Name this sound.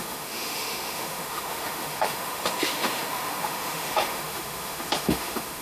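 tools and parts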